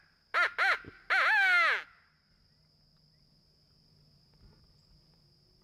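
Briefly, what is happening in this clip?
Crow locator call blown close by in loud, harsh caws: two short caws, two more.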